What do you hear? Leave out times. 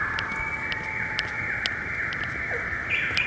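Forest wildlife chorus.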